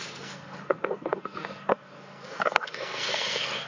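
Handling noise from a camera being picked up and carried: a cluster of knocks, scrapes and clicks, then rustling against the microphone near the end.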